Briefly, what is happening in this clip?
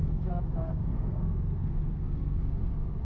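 Porsche 718 GTS engine heard from inside the cabin while driving on a wet track, over a steady rumble of tyre and road noise.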